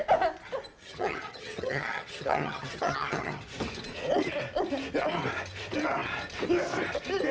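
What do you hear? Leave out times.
A dog barking and yipping amid people's voices.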